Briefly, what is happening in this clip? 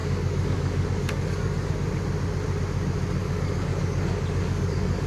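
Steady low drone of a ferry's diesel engines running while docked.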